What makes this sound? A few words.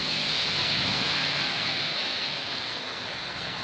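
rushing noise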